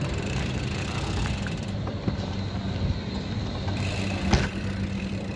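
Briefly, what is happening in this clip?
Road traffic and wind noise on the microphone while riding a bicycle along city roads.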